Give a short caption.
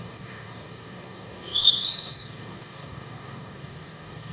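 Young macaque giving high-pitched squeals.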